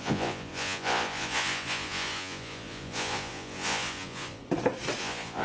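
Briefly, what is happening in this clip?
Plastic grocery bags rustling and crinkling in irregular bursts as items are pulled out and handled, over the faint steady hum of a clothes dryer running in the background.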